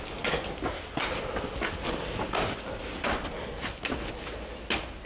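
Footsteps in a cave passage: about eight sharp, short steps at an uneven walking pace, roughly one every two-thirds of a second.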